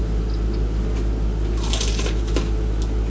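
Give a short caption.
Close-miked chewing of fried shrimp and chicken: scattered smacks and clicks from the mouth.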